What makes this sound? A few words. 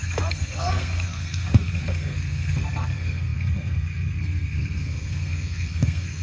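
shouting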